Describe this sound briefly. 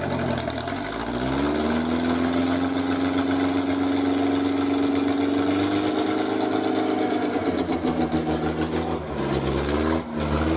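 Dump truck engine revving up and held at high revs as the truck pulls through mud.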